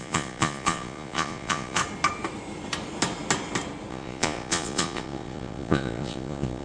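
Hammer blows on metal, about two to three a second with a short ringing clang after each, thinning out near the end: a bearing cup being driven into its seat in a tractor transmission housing. A steady hum runs underneath and grows in the second half, likely the heat gun's fan.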